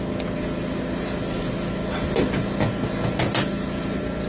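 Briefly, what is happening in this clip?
Steady faint electrical hum.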